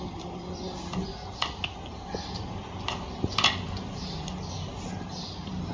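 Kittens eating fish scraps off a plate: soft chewing and licking with small sharp clicks, the loudest about one and a half and three and a half seconds in.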